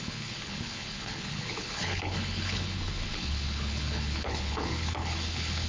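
Lachha paratha sizzling in oil on a hot iron tawa, with a steel spatula scraping under it and clicking sharply against the pan a few times as it is worked loose.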